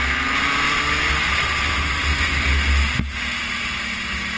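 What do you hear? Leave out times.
Racing kart engine heard onboard, its pitch rising and falling again and again with the revs through the laps, with heavy wind buffeting on the microphone.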